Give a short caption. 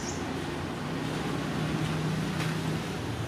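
Steady outdoor background rumble, like traffic.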